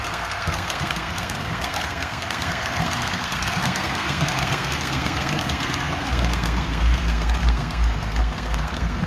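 Model railway class 39 steam locomotive and its coaches running on the layout's track: a steady rolling hiss with many fine clicks of the wheels on the rails. A low rumble joins in about two-thirds of the way through.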